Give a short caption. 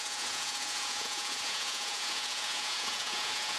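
HO-scale model railroad camera car rolling along the track.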